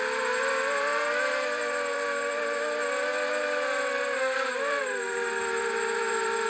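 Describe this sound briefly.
FPV quadcopter's electric motors and propellers whining, heard through its onboard camera.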